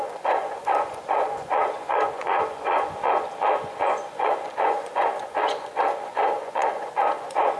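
Model steam locomotive chuffing at a steady pace, about two and a half even chuffs a second.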